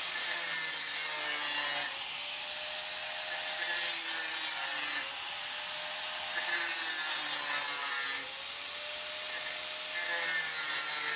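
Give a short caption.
Angle grinder with a thin cut-off disc cutting through steel sheet: a loud, hissing, abrasive screech over the motor's whine. The whine sags in pitch each time the disc bites into the cut and climbs back as it eases off, several times over.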